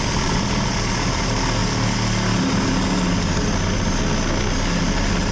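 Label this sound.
motor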